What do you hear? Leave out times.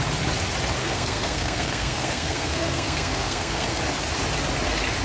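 Heavy rain pouring down onto a waterlogged street, a steady dense hiss with a low rumble underneath.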